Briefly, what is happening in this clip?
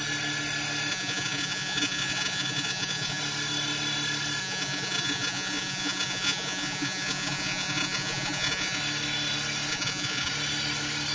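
CNC wood lathe running while turning a wooden column: a steady hum and whine from its motors and spindle over the noise of the cutting, with no break or change.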